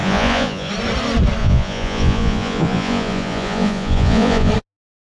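Small quadcopter drone taking off, its propellers whirring and rising in pitch at the start, with wind buffeting the microphone. The sound cuts off suddenly near the end.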